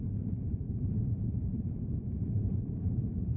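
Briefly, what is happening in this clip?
Airbus A330-200 taking off, heard inside the cabin behind the wing: a loud, steady, deep rumble of the engines at takeoff thrust.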